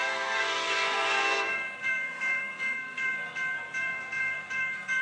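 Sounder commuter train cab car sounding its horn in one blast of about two seconds as it approaches, over a level-crossing warning bell that rings steadily about two and a half strokes a second.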